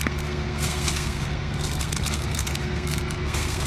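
A steady low engine drone runs throughout, the loudest sound, with scattered light clicks and crackly rustles of flat glass beads being handled in a plastic bag and dropped onto wet concrete.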